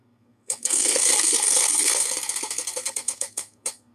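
A spin-to-win prize wheel spinning, its pointer clicking rapidly against the rim pegs. The clicks slow and spread apart until the wheel stops near the end.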